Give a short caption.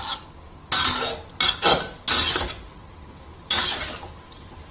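Spatula stirring and tossing chicken and vegetables in a wok.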